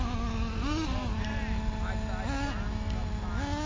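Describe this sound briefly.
Traxxas E-Revo electric RC truck's motor whining, its pitch rising and falling again and again as the truck accelerates and slows over the dirt jumps. Heavy wind rumble on the microphone lies under it.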